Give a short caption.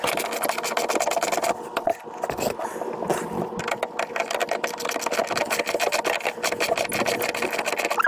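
Socket ratchet wrench clicking in long rapid runs, loosening the bolts that hold a van's passenger seat to its base.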